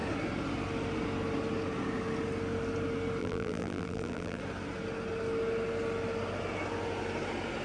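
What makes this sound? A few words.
truck engine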